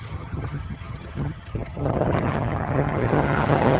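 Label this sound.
wind noise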